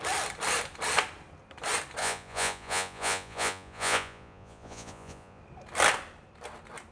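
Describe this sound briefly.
Makita cordless drill-driver driving a screw into a wall plug to fix a doorbell base plate.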